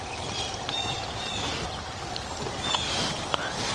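Steady rushing background noise in a garden, with a few faint, short high chirps and light clicks over it.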